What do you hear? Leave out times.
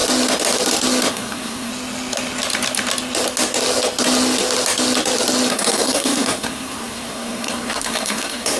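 Canon X-710 colour plotter, an ALPS pen-plotter mechanism, printing text in several colours.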